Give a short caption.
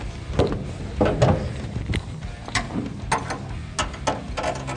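Cordless power driver spinning bolts in short bursts.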